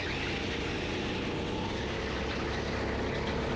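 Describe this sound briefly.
Racing go-kart engine running hard.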